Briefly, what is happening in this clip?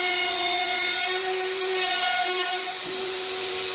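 Hitachi plunge router on a trammel arm cutting a curved arc through a board: the motor runs with a steady high whine, and the bit cutting the wood adds a hiss. It is cutting the radius of a jig used to true up an arched head.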